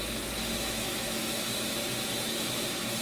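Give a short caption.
Steady background hum.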